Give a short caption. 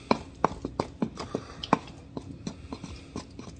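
Pestle grinding and knocking in a wooden mortar, crushing anchovies and black pepper into a paste.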